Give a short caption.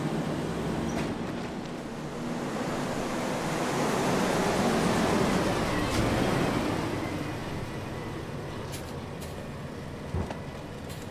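McNeilus rear-load garbage truck at work on a recycling collection.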